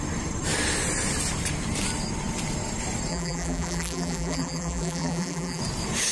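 Crickets chirring faintly and steadily in a thin high tone. A few soft hissy noises come and go, and a short louder burst of noise comes near the end.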